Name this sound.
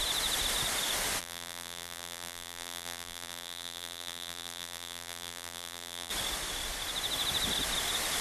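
insects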